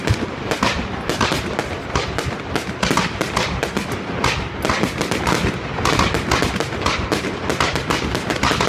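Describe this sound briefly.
Fireworks display: aerial shells launching and bursting in a dense, continuous barrage of sharp bangs and crackles.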